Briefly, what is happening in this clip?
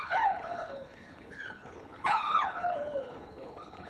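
Black Shiba Inu puppy whining: a series of faint, high calls, each sliding down in pitch, with rapid faint ticking between them.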